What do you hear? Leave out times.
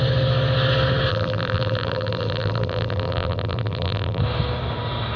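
Diesel locomotive of an exo commuter train running steadily.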